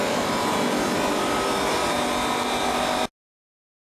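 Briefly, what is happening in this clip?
Plasma torch of a portable CNC cutting machine cutting steel plate: a steady, loud hiss from the arc and air jet.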